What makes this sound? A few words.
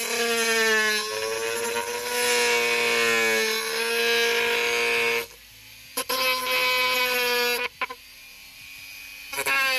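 rotary tool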